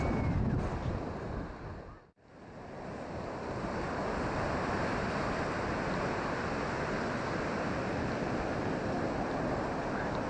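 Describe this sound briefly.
Surf breaking on a sandy beach with wind buffeting the microphone in gusts.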